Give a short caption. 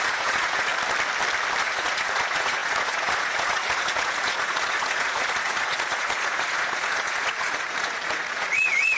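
Large concert audience applauding steadily.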